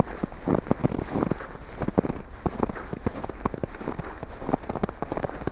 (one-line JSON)
{"title": "Isabellaland, Den Haag, Nederland - snowwalk The Hague", "date": "2010-12-17 14:38:00", "latitude": "52.10", "longitude": "4.37", "altitude": "1", "timezone": "Europe/Amsterdam"}